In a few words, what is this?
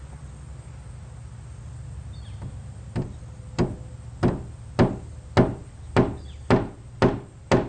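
hammer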